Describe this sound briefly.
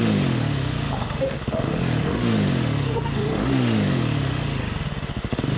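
Husqvarna 701's single-cylinder engine through an aftermarket Remus exhaust, under way and revving hard. Its pitch climbs and drops back several times as it pulls through the gears.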